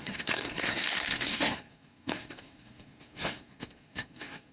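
A trading-card pack's wrapper crinkling and tearing open by hand for about the first two seconds. Then a few faint clicks and rustles as the cards are handled.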